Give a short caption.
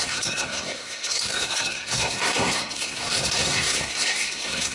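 Mobile phones being shredded by a machine, with small metal and plastic fragments clattering and rattling continuously into a clear plastic collection bin.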